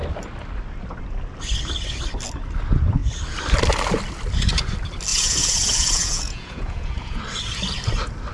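Spinning fishing reel sounding in short high-pitched bursts as a hooked fish is fought to the boat; the longest and loudest burst lasts about a second, just past the middle. Wind rumbles on the microphone throughout.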